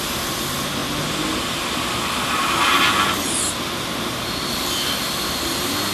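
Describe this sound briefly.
Citizen Cincom L32 sliding-head CNC lathe turning brass: a steady hiss of cutting and coolant.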